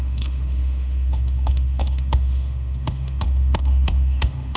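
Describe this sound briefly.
Wooden pestle pounding garlic cloves in a wooden mortar.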